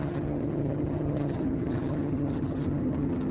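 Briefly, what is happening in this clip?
Yamaha Raptor 700R ATV's single-cylinder four-stroke engine, heard from the rider's seat under way on a road.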